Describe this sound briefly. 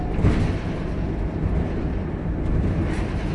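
Inside a moving Volvo single-decker bus: the diesel engine running steadily under way.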